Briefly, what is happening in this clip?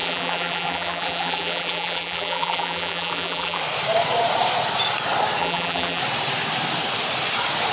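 Steady high-pitched insect drone over a hiss-like background. Two sharp clicks.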